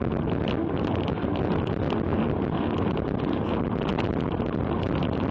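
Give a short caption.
Steady wind rush buffeting an action camera's microphone on a road bike ridden at race speed, with faint scattered clicks.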